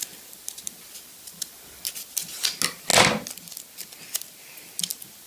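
Scissors snipping through folded paper in a series of short sharp cuts, followed about three seconds in by a single louder thump, then small clicks and paper handling noises.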